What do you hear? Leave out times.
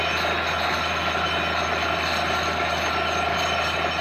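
Truck-mounted borewell drilling rig running steadily: a constant loud engine drone with mechanical clatter from the rig.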